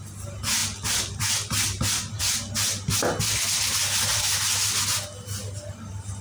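A hand brushing over a floured sheet of rolled-out doughnut dough: a run of quick strokes, about two a second, then a steady rub for about two seconds.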